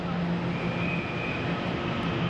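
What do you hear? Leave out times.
Puyuma Express TEMU2000 electric train pulling into an underground platform.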